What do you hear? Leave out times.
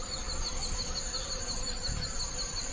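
Steady high-pitched insect trilling, cricket-like.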